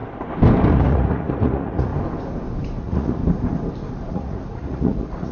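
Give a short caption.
Thunderstorm: steady rain with repeated rumbles of thunder.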